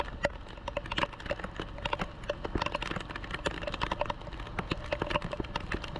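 Heavy rain drumming on a GoPro's protective cover: quick, irregular taps of raindrops over a low steady rumble from the moving ride.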